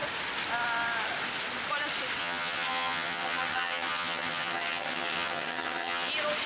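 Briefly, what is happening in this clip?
Plaza fountain jets splashing into their basin, a steady hiss of falling water, with voices talking over it at intervals.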